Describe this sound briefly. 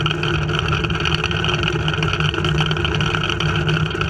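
Steady rushing wind on the rig-mounted camera's microphone, mixed with the unbroken hum of the flying-fox trolley's pulleys running along its steel cable while the riders glide at speed.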